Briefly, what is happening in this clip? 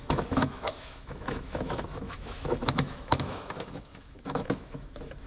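Citroën C4 rear door trim panel being pried off with a plastic trim tool: irregular clicks, knocks and thuds as the panel's plastic retaining clips pop loose and the panel is handled.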